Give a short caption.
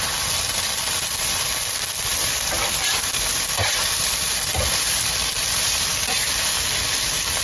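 Rice and diced vegetables sizzling on the steel plate of a Pit Boss portable flat-top griddle, with a steady hiss.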